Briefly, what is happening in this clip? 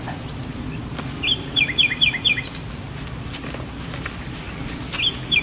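Birds calling.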